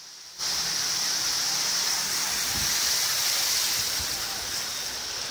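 Floodwater from the overflowing Pemali River rushing steadily across a road. It dips briefly just after the start.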